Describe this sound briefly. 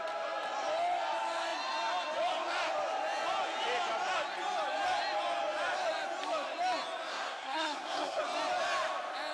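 A large crowd shouting together in a big echoing hall, many voices at once.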